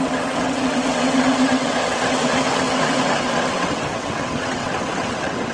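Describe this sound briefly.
Class 60 diesel locomotive, with its eight-cylinder Mirrlees engine, running light engine slowly past with a steady engine drone.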